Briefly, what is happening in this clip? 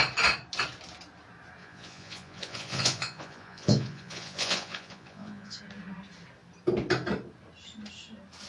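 Containers and food packages being handled in an open refrigerator: repeated knocks and clatter as bottles, jars and packs are set on the fridge's shelves, drawers and door rack.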